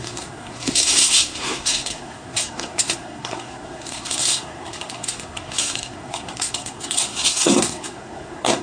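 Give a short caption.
Plastic bottle of supplement tablets being handled and opened: the cap clicks, and the tablets rattle and are shaken out. The sound comes as scattered sharp clicks and short rattles.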